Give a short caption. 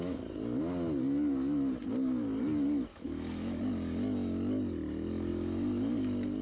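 Enduro motorcycle engine revving up and down as the throttle is worked on a rough trail, with the engine note rising and falling constantly. A few times the engine briefly drops off as the throttle is shut.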